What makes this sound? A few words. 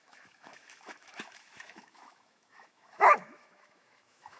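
dog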